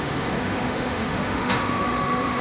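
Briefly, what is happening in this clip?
Automatic horizontal waste paper baler running: a steady hydraulic machinery hum with a few sharp metallic clanks.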